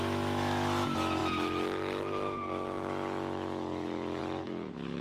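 1993 Harley-Davidson FXR's 80-cubic-inch Evolution V-twin running while the bike is ridden, a loud steady engine note with small changes in pitch about a second and a half and two and a half seconds in, then dropping in pitch and fading near the end.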